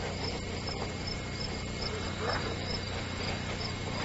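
Crickets chirping: a steady high trill with short, regular chirps about twice a second, over a faint low hum.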